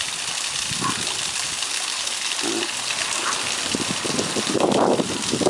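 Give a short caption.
River water rushing steadily over rocks.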